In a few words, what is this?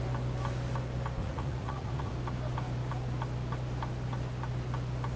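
turn signal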